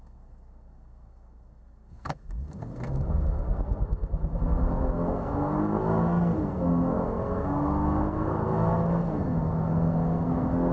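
Mercedes-Benz CLS 350's 3.5-litre V6 petrol engine, heard from inside the cabin, running low and steady, then pulling hard at full throttle after a sharp click about two and a half seconds in. Its note climbs and drops twice as the seven-speed automatic upshifts.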